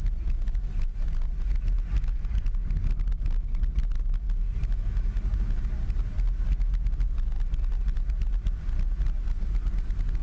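Car interior noise while driving at low speed: a steady low rumble of the engine and tyres, with frequent small clicks and rattles as the car goes over the uneven road surface.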